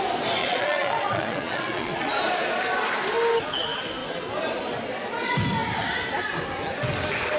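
A basketball game on a gym's hardwood court: the ball bouncing, under overlapping indistinct shouts from players and spectators, echoing in the large hall.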